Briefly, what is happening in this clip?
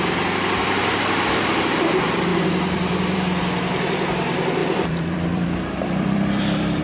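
Lifted rock-crawler engines working up a steep sandstone ledge.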